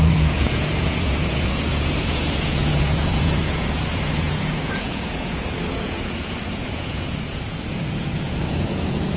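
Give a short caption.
Motor vehicles passing on a road: a low engine hum.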